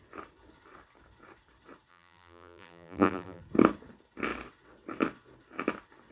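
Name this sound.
chewing clay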